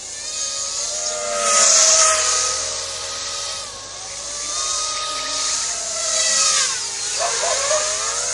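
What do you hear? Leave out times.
Five-inch FPV racing quadcopter flying overhead: its Racerstar 2205 2600KV brushless motors and GEPRC 5040 three-blade props whine.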